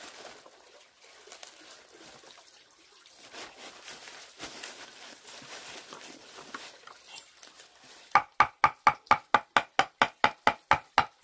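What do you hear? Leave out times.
A steady hiss.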